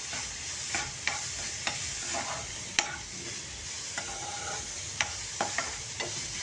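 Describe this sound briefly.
Chopped onion frying in oil in a stainless-steel pan, sizzling steadily while being sautéed toward brown.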